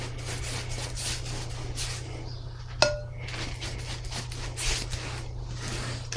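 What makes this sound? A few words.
glass jar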